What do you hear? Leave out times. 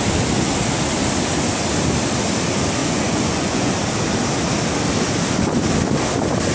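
Floodwater of a swollen, muddy river rushing and churning over a drop in its concrete channel, a loud steady rush of water after heavy typhoon rain.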